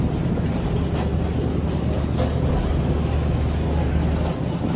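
Boat engine running with a steady low drone, with a couple of faint knocks.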